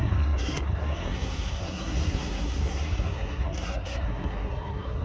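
Steady low outdoor rumble, like distant traffic or wind, with a few brief faint clicks about a second in and near four seconds in.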